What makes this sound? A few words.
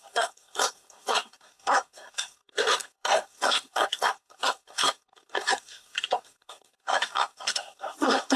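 batter stirring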